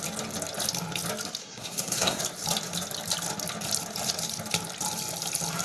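Tap water running into a stainless steel sink and splashing over a piece of galangal root as it is rinsed and rubbed clean by hand under the stream.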